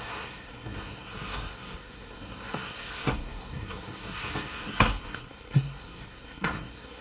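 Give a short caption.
A large cardboard shipping box being handled and shifted by hand: a series of knocks and thuds.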